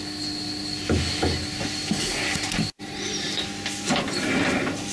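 Scattered metal clicks and knocks of a steel workpiece being seated, tightened and knocked true in a metal lathe's chuck, over a faint steady hum.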